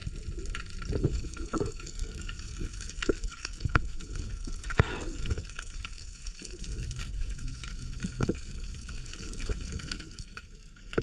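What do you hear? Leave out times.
Sea water heard on a spearfisher's dive camera.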